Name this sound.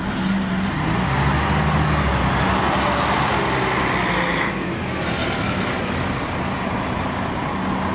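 bus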